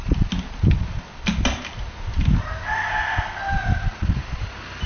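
A rooster crows once, about three seconds in, a call of about a second that falls in pitch at the end. Before it come knocks and a couple of sharp clicks from plastic bottles being handled.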